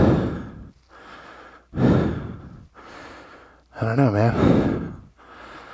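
A man breathing heavily: three strong exhales about two seconds apart, each followed by a quieter inhale. The last exhale is voiced, like a sigh.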